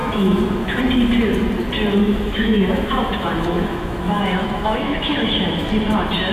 Trankgasse, Köln, Duitsland - Köln Hauptbahnhof
Binaural recording of general atmosphere at the platforms.